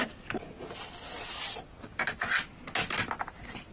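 A CD jewel case and its paper booklet being handled: sharp plastic clicks and taps, and a short rustle about a second in as the booklet slides out. A quick run of clicks and taps follows between about two and three and a half seconds in.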